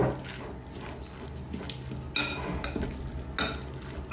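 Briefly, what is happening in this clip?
Metal utensil stirring tuna salad with mayonnaise in a glass bowl: soft scraping, with five sharp clinks of metal against the glass spread through it, over a low steady hum.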